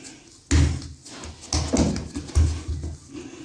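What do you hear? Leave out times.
Hands handling a stuffed dough ball and pressing it flat on a marble rolling board.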